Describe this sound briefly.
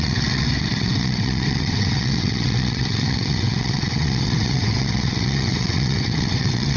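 Several ride-on lawn mower engines running together steadily while the racing mowers sit stationary, a loud, unbroken engine drone.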